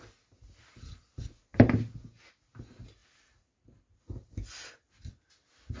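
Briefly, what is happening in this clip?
Hand carving tool cutting and scraping into wood in short, irregular strokes.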